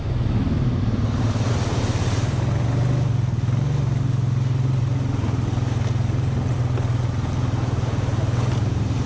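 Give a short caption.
ATV engine running steadily under way on a muddy trail, with a few brief louder rushes of noise over it.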